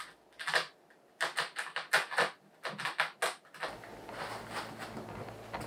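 Scalpel blade stabbing and slicing into closed-cell shadow foam around a socket outline, a quick irregular series of short scratchy crunches. About three and a half seconds in it gives way to a denser run of small scrapes and clicks as chrome sockets are pushed into the cut-outs, with a low hum underneath.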